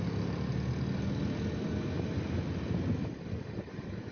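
Motorcycle engine running while riding along a street, with road noise; the sound eases off somewhat about three seconds in.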